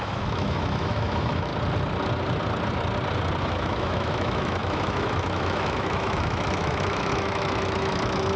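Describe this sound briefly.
Several vintage four-wheel-drive tractors' engines running together at low speed as they drive past, a steady, loud, low rumble with some knocking.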